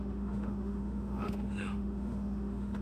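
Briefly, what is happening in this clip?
A steady electrical hum from the band's stage amplification, one low tone held without change, with scattered clicks and knocks from the phone being handled.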